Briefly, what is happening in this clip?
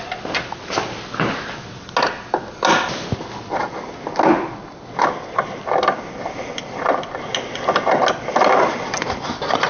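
Irregular small metallic clicks and taps of a 5 mm Allen wrench turning and freeing the bolts of a motorcycle's plastic engine side cover, with light rattles as the bolts are handled.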